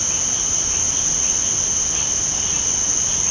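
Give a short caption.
Night insect chorus.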